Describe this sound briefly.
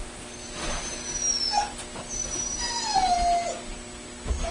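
A dog whining over and over.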